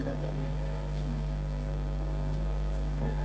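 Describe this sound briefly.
Steady 50 Hz mains hum from the microphone and sound system, with faint distant voices underneath.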